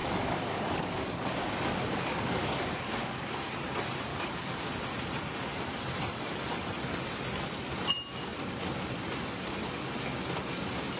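Gear-cutting machine cutting teeth into a stack of steel motorcycle sprocket blanks, a steady mechanical metal-cutting noise. A single sharp click comes near the end.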